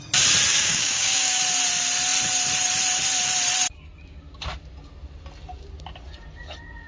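A power grinder with a sanding disc grinding a small steel blade held in a vise: a steady whine over a loud hiss for about three and a half seconds, cutting off abruptly. Afterwards a few light metal clicks and scrapes as the blade is handled in the vise.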